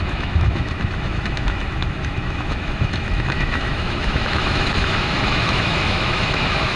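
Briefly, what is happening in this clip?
Air rushing past the microphone of a skydiver descending under an open parachute.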